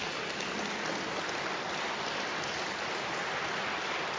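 Audience applauding: steady, dense clapping that begins just before this stretch and holds at an even level throughout.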